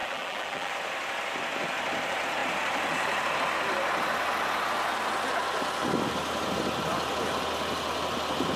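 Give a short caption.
Blue Bird school bus engine idling.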